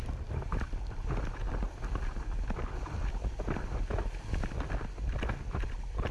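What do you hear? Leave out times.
Water splashing and rushing right at a surfboard-mounted camera, with heavy wind buffeting on its microphone.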